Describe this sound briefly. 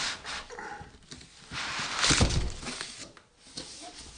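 Cardboard box sliding up off a foam-packed PC case.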